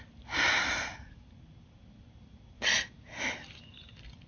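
A person close to the microphone sniffling and breathing: one long breath about half a second in, then two short, sharp sniffs around three seconds in.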